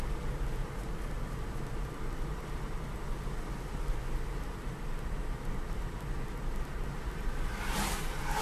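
Interior cabin noise of an electric-converted Toyota Tercel on the move: a steady low tyre and road rumble with no engine sound. A brief rushing sound comes near the end.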